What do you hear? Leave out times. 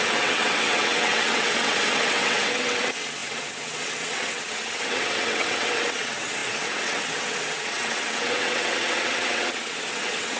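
Steel kitchen knife being ground on a running belt grinder: a loud, steady hiss of the blade against the abrasive belt, over the steady hum of the grinder's motor.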